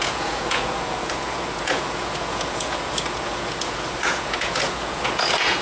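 Scattered light clicks and taps of a small screwdriver against the keyboard screws and plastic case of a Dell Vostro 1500 laptop as the keyboard is unscrewed. The clicks come at irregular intervals, with a quicker cluster of clicks in the last two seconds.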